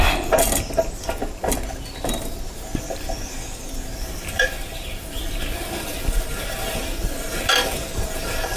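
A 24 mm spanner clinking and scraping on a motorcycle's front axle nut as the nut is turned loose, with a few sharp metal clicks spread through.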